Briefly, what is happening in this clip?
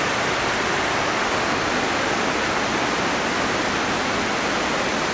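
A waterfall rushing steadily: an even, unbroken wash of noise.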